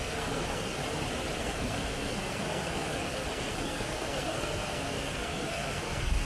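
Steady street traffic noise, with a brief low thump near the end.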